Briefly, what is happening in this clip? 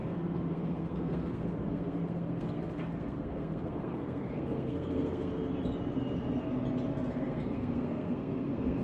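Cabin sound of a Mercedes-Benz Conecto NGT city bus under way.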